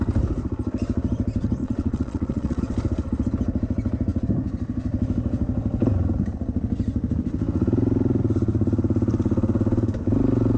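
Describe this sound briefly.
Suzuki dirt bike's engine running under way on a rough dirt trail.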